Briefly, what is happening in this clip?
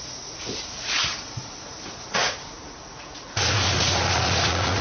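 A few light knocks and clatters.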